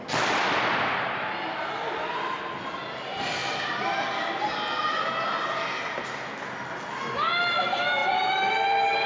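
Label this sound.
starting pistol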